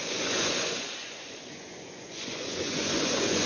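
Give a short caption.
Sea waves breaking and washing up a pebble beach.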